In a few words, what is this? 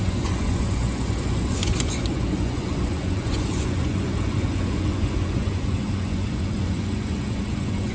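car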